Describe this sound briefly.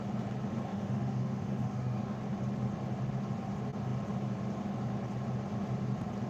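Steady low machine hum from a running kitchen appliance.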